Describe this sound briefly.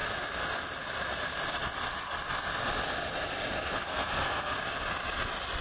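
Home-built jet engine running loud and steady, a rushing noise with a high whine on top.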